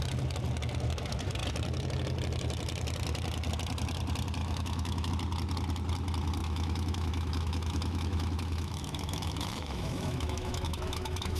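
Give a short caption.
Chevrolet S10 drag truck's engine idling with a heavy low rumble.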